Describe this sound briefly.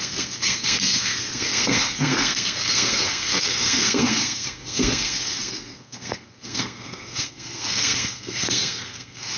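Two grapplers rolling on foam mats: bodies and limbs shifting and landing on the mat, with rustling and scattered short knocks.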